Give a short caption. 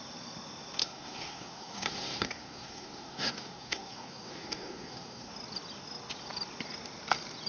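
Insects, crickets by the sound of it, chirping steadily at a summer pond, with a scattering of short sharp clicks and taps at irregular moments.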